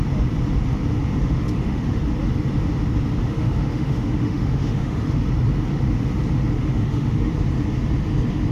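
Steady cabin noise of an Airbus A320 airliner on approach: a low, even roar of the jet engines and airflow heard from a window seat beside the engine, with a faint steady whine above it.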